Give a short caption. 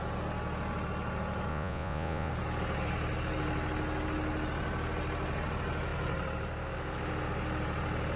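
John Deere tractor's diesel engine running steadily while the tractor drives through tall grass.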